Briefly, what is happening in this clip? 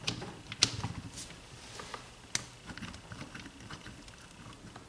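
Starter motor housing being wiggled off its gear housing by hand: scattered light clicks and knocks of metal parts.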